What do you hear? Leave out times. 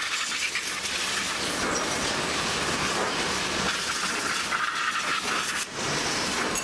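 CNC lathe turning a cast metal part under a coolant stream: a steady rushing hiss of cutting and spraying coolant, with scattered clinks of metal chips.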